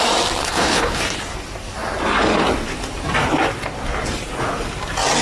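Irregular scuffing and scraping of people moving on foot through a brick tunnel, a few short gritty scrapes spaced a second or so apart.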